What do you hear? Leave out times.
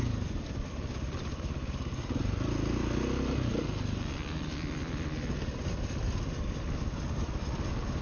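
Dirt bike engine running, its pitch rising and falling several times as it is revved up and down.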